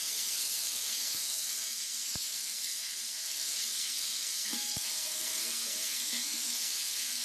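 A steady loud hiss from the stovetop cooking, with a couple of sharp taps of a spatula against a large aluminium cooking pot.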